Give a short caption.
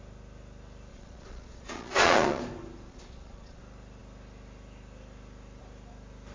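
A generator runs steadily in the background.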